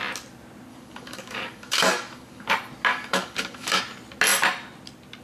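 A series of sharp clicks and knocks, the first, about one and a half seconds in, the loudest, as the plastic cup holder assembly and small hand tools are handled on a wooden tabletop.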